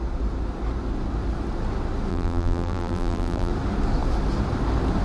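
Steady low rumbling background noise that slowly grows louder, with no distinct events.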